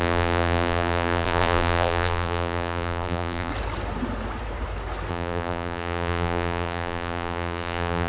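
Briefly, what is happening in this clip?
Small ocean waves washing up onto the shore and drawing back.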